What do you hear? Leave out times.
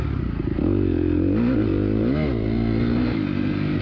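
Dirt bike engine racing, its pitch climbing and dropping again and again through the revs, with a near-constant rattle of the bike over rough ground.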